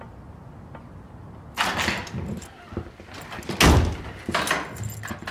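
A door being opened about one and a half seconds in and then shut with one heavy thud about three and a half seconds in, with shuffling and scraping around it.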